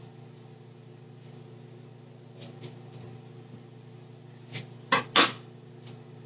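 Steady appliance hum with a few sharp plastic snaps and rustles, the loudest pair a little after five seconds in, as blue disposable gloves are pulled on.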